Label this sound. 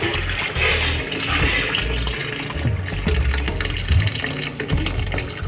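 liquid pouring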